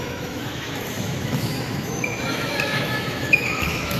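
Sneakers squeaking in short high chirps on a wooden gym floor during an indoor soccer game. A single sharp ball kick lands about three and a half seconds in. Spectators chatter in the background.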